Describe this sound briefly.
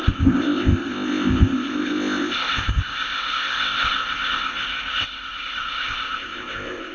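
Beta 350 enduro motorcycle's four-stroke single-cylinder engine running under throttle off-road, its note rising and falling with the revs, over a steady rush of wind.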